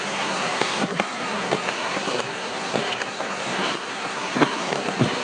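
Steady rush of running water, with a few faint knocks.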